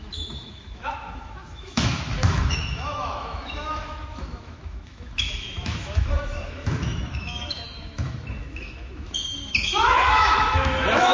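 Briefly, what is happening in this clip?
Volleyball rally in an echoing sports hall: a string of sharp ball strikes from the serve, passes and attacks, with short shoe squeaks on the court floor between them.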